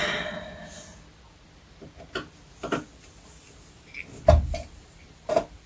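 Scattered sharp clicks and knocks of a screwdriver and loosened parts against a desktop computer's metal case, about five in all, the loudest a knock with a dull thump about four and a half seconds in. A soft hiss at the start fades away over the first second.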